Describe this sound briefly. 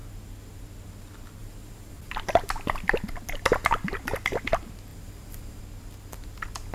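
Unboxing a package by hand.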